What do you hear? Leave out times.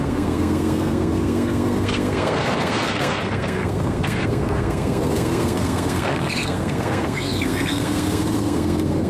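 ATV engine running under way, its pitch rising and falling several times with the throttle.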